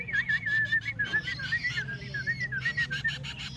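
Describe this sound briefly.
Tame songbirds calling at close range.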